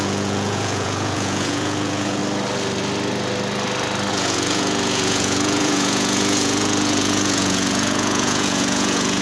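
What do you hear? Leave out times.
Gasoline walk-behind push lawn mower's single-cylinder engine running steadily while cutting long grass, its pitch dipping slightly a couple of times.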